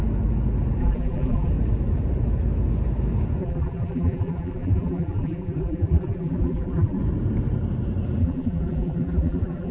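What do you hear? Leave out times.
Steady road and engine noise of a car cruising at highway speed, heard from inside the cabin as a low rumble.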